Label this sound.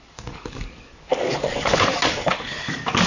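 paper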